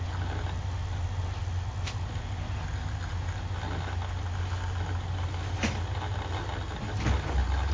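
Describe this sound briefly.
Dell Latitude D610 laptop running, picked up through a phone resting on its case.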